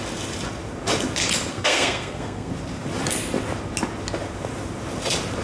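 Handling sounds in a small room: a few short rustles and light knocks and clicks, the loudest about one and a half seconds in.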